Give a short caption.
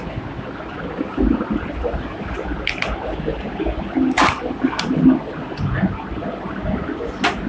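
Marker writing on a whiteboard: faint scratching strokes with a few short, sharp taps, over a steady room hiss.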